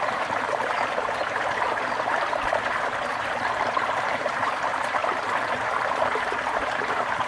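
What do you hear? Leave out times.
A stream flowing steadily, a continuous rush and trickle of running water.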